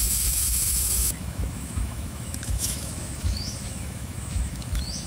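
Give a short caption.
Steam hissing out of a bamboo cooking tube over a small wood fire.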